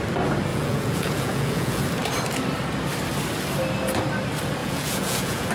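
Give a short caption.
Steady din of a busy hawker centre, with a faint low hum and about six sharp clinks and knocks scattered through it.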